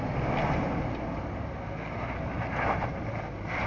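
Toyota 4Runner's 4.0-litre V6 engine running under load as the SUV crawls up a sandstone rock ledge, with wind on the microphone.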